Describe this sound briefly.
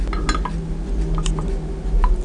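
A spoon scooping thick zucchini purée from an enamel pot into a glass jar: scattered knocks and clinks of the spoon against pot and jar.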